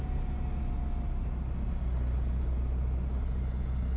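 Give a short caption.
Turbocharged Nissan SR20DET four-cylinder in a BMW E30 cruising steadily in third gear, heard from inside the cabin as a low engine drone mixed with road noise. A faint steady whine sits above it.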